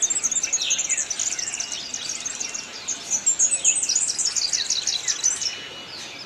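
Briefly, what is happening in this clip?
Wild birds calling in a wetland forest.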